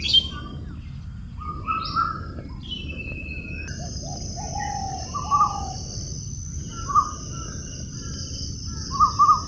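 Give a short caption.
Birds calling.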